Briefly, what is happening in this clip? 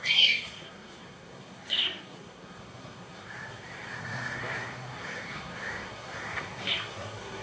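Budgerigars calling.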